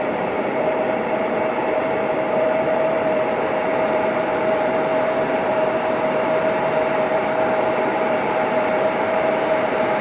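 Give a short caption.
Turbofan engines of an Embraer regional jet at taxi idle: a steady whine, one constant tone over a broad rushing noise, growing slightly louder as the jet approaches.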